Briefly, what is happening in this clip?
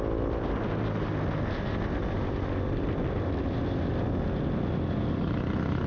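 KTM RC 200's single-cylinder engine running under way.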